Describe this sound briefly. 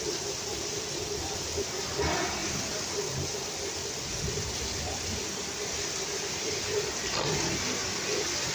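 Heavy rain pouring down steadily, a constant hiss.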